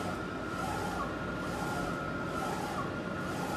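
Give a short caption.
Small UV flatbed printer printing onto a headphone earcup.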